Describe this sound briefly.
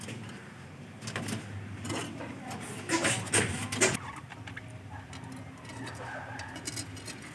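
Budgerigars chirping and chattering softly.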